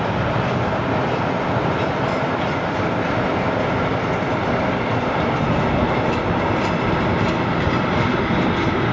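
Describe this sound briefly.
Freight train of loaded container flat wagons rolling past, a steady noise of wheels running on the rails with a few clicks over the rail joints.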